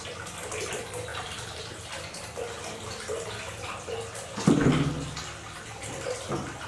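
Water pouring in a steady stream from an aluminium kettle into a plastic basin of water, splashing on the surface. A brief louder thud about four seconds in.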